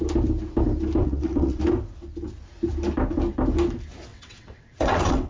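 Metal bar clamps being unscrewed from a glued-up cedar panel, the clamp screws and jaws giving a string of rattles and clicks, with a louder metal clank about four and a half seconds in.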